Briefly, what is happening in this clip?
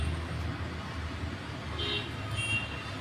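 Steady low background rumble, with a few brief thin high tones sounding over it now and then.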